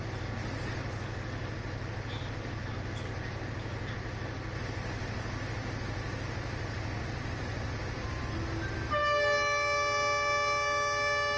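Steady low diesel rumble from the standing passenger train, then about nine seconds in the locomotive's air horn sounds one long, loud chord-like blast lasting about three seconds.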